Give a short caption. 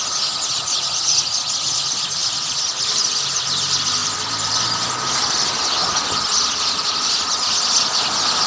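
A large flock of small birds chirping continuously in a tree canopy, a dense chorus of many overlapping high calls.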